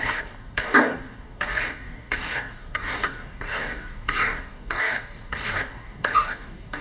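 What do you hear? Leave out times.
Hand file deburring the edge of an aluminum disc for metal spinning.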